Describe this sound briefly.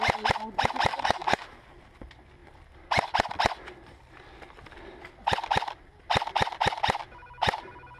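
Airsoft rifle firing in short full-auto bursts.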